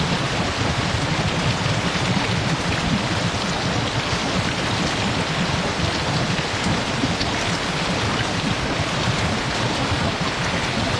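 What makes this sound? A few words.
rushing water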